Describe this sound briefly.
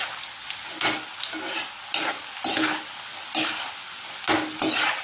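Diced elephant yam deep-frying in hot oil in a steel kadai, sizzling steadily.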